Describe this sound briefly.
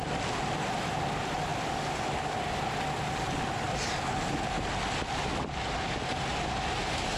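Whitewater rapids rushing and splashing around a kayak, with waves breaking over the boat and paddle, and wind buffeting the microphone.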